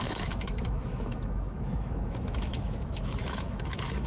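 Rustling and crackling of a fast-food paper bag and wrapper as chicken nuggets are taken out, loudest at the very start, with soft chewing and scattered faint crackles over a low steady rumble inside a parked car.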